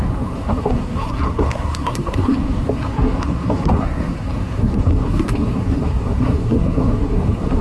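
Wind on the microphone and water slapping against a bass boat's hull, with scattered small knocks and clicks as a spotted bass is swung aboard and handled. One loud sharp thump about three and a half seconds in.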